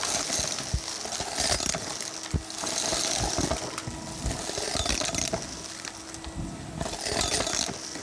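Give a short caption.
Henry Hoover cylinder vacuum cleaner running on carpet and sucking up clumps of fluff and small hard debris, with its motor humming steadily. Repeated swells of rushing air come as each clump goes in, and sharp clicks and rattles come as hard bits are pulled through the floor head and hose.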